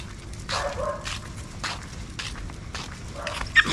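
A dog barks twice: a short call about a second in and a sharper, louder one near the end, over footsteps on pavement.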